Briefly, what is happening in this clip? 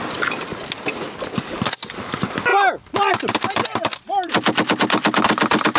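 Belt-fed machine gun firing rapid bursts.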